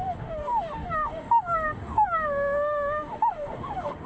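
Several wolf pups whining and yipping in short, falling, overlapping calls, with one longer howling call about two seconds in.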